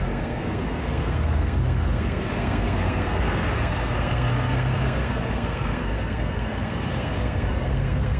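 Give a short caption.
MAN double-decker diesel buses running and moving off through a bus interchange, a steady low engine rumble that swells and fades as they pass.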